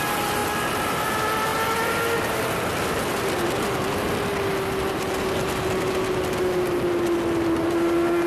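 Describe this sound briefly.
Racing motorcycle's engine running at speed on track, with a heavy rush of wind noise.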